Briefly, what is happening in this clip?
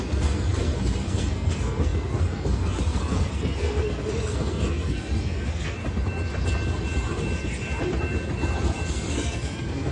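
Freight train cars, mostly loaded tank cars, rolling past at close range: a steady low rumble of steel wheels on rail with a clickety-clack over the rail joints.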